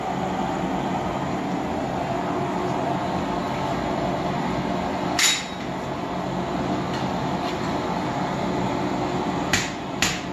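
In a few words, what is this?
blacksmith hammer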